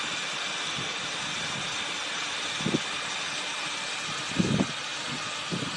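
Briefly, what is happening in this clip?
Electric drill running steadily with a steady whine, spinning a long-shafted paddle in a plastic bucket of potatoes under a hose spray to scrub the skins off. Water sloshes, and the potatoes knock against the bucket now and then.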